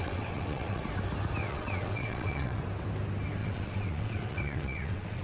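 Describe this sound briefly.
Road traffic ambience with a steady low engine hum, over which short, falling high chirps sound again and again in twos and threes.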